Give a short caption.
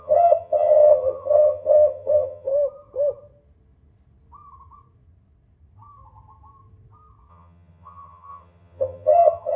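Spotted dove cooing in five bouts of quick repeated coos.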